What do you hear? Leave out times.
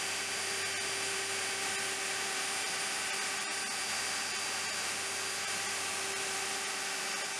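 Shaper Origin handheld CNC router running steadily while it cuts a row of scalloped arcs into a board: an unbroken whine over a hiss of cutting.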